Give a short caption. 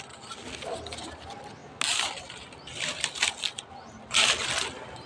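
A bolo knife scraping along dried coconut leaflets, stripping the leaf blade off the midribs for a walis tingting broom. The scraping comes in several short, irregular rasping strokes.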